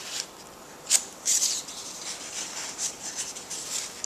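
Curled strips of card stock rustling and rubbing softly as they are handled and layered by hand, with a sharper paper click at the very start and another about a second in.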